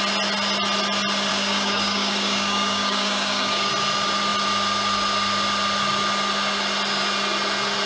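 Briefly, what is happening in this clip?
REU1325A CNC router running with a steady high-pitched motor whine over a constant hiss while its gantry travels along the vacuum table.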